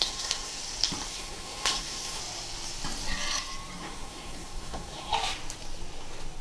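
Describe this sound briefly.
Hot oil sizzling in a kadhai as a fryum (kharodi) deep-fries and puffs up in it, with scattered pops and crackles.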